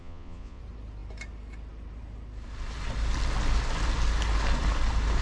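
A vehicle's low steady hum. About two and a half seconds in, loud wind buffets the microphone with a deep rumble.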